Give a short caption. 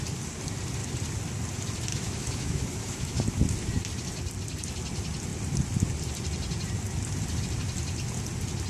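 Steady rain hissing down on grass and a wet concrete patio, with scattered close drop ticks. Low gusts of wind swell and fade a few times.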